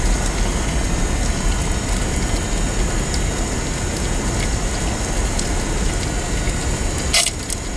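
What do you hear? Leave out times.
Underwater ambience through a camera housing: a steady hiss with a low rumble.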